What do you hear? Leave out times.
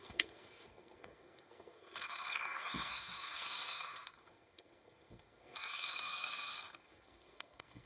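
Two loud bursts of hissing steam from a homemade steam bicycle's boiler.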